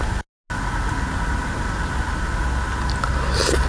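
Mostly steady faint hiss and hum of the recording, with a short dropout about half a second in; near the end a few faint clicks as a spoonful of semolina porridge is brought to the mouth.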